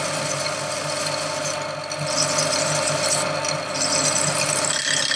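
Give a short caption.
Small hand wire brush scrubbing old Loctite off the threads of a metal air-hose quick coupler held in a lathe chuck. The scratching is faint.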